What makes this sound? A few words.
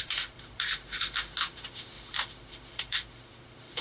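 plastic parts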